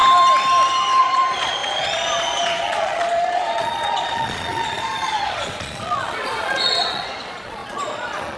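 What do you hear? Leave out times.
Basketball shoes squeaking on a hardwood court, many short squeaks that rise and fall in pitch, with a ball bouncing and voices echoing in a gym.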